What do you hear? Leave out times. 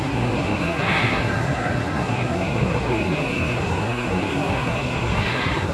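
Spring forest ambience.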